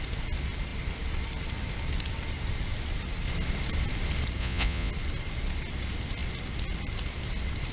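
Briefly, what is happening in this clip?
Steady crackly hiss and low rumble from a trail camera's microphone.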